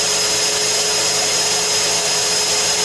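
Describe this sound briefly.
A K40 desktop laser cutter running, its fans and pumps making a steady whirring drone with a high whine.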